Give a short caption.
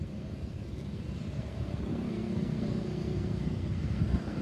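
A motor engine running in the background: a low rumble that slowly grows louder.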